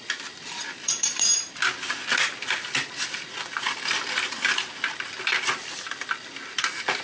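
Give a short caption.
Irregular light clicks and taps of plastic as a thin dial underlay is worked out from under the needles of a car instrument cluster.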